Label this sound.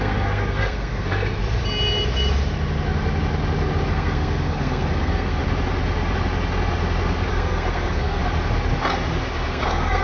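tractor engine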